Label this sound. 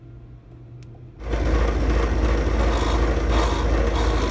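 drill press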